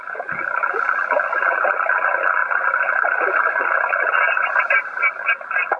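Amateur HF transceiver's speaker giving out steady band noise and static, cut off sharply above about 2.7 kHz, rising in the first second as the receiver opens. A weak station's voice comes through faintly in the noise, clearer near the end. This is the noisy band the operator describes, full of electrical noise and static crashes.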